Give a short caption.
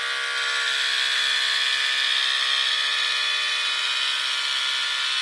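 Cordless electric split-end trimmer running with a steady, high motor whine.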